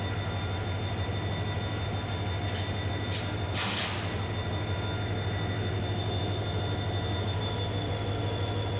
Tunis Centre, Tunis, Tunesien - tunis, main station, two trains
Standing between two train tracks at the main station. A long recording of two old trains standing at the tracks of the terminus with running engines making funny air release sounds. A third train arrives slowly driving backwards. A train service engineer positions some metal poles at the train track.
international city scapes - social ambiences and topographic field recordings
5 May 2012, 19:30